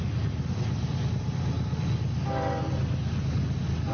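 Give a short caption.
CSX freight locomotive horn sounding for the grade crossing.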